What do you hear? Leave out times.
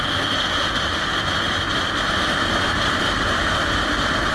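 A 2013 Triumph Rocket 3 Touring's three-cylinder engine cruising at road speed, mixed with steady wind rush, heard from the handlebars.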